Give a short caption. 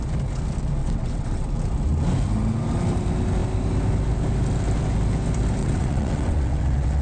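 Light aircraft's Rotax 912 flat-four engine and propeller running, heard from inside the cabin as the plane moves across a grass field.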